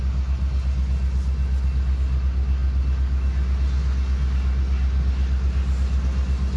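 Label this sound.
diesel locomotive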